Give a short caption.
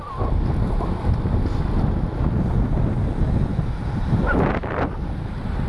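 Wind buffeting the microphone of a helmet-mounted GoPro in an open skeleton housing at racing speed on a road bicycle, a steady low rumble.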